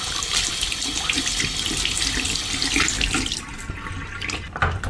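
Water running from a tap into a sink for a little under four seconds, then shut off, followed by faint scattered clicks.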